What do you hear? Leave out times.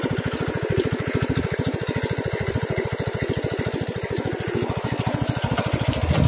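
Small engine of a VST rice transplanter running steadily, a rapid even low pulse.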